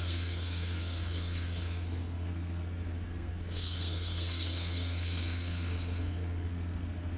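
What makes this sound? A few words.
shushing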